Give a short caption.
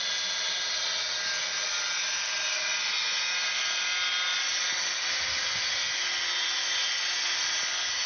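Handheld angle grinder with an abrasive cut-off disc cutting through rusty steel angle iron: a steady, loud high whine with a grinding hiss, running without a break.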